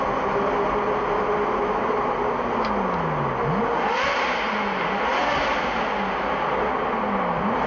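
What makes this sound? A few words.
car engine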